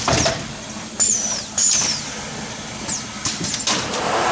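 Automatic canvas stretching machine cycling: its clamps and slides clack and knock, two short high squeals fall in pitch in the first two seconds, and a rushing hiss swells near the end.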